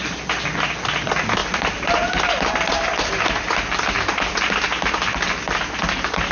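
Audience applauding faintly, the scattered claps thickening through the middle and thinning out near the end.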